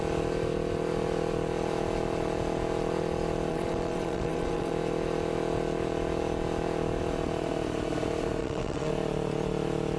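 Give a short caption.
Motorcycle engine running at a steady cruise, picked up by an action camera's built-in microphone.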